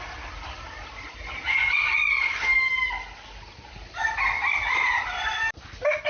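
Roosters crowing: one long crow about one and a half seconds in and another about four and a half seconds in, followed near the end by two short, sharp, loud sounds.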